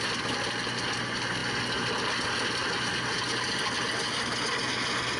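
Tractor engine running steadily under load while a tractor-mounted stone crusher works through stony ground. Together they make a loud, continuous, dense noise.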